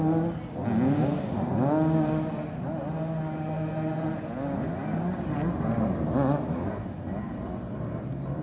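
Several motoball motorcycles running at once, their engines revving up and down in overlapping notes that now and then hold steady.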